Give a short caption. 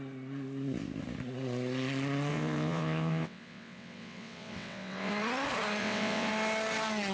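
Hyundai i20 rally car's turbocharged four-cylinder engine revving hard through the gears on a stage. The pitch climbs in each gear and drops at each quick upshift.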